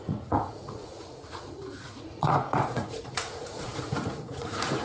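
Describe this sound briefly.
Hands rubbing an oily marinade into a raw whole chicken in a stainless-steel tray: wet slapping and squelching of the skin, with several sharp knocks as the bird and utensil hit the metal tray.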